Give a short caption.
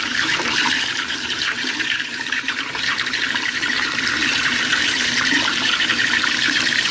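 Tap water running hard from a faucet into a sink, splashing through a fish net held in the stream as the net is rinsed.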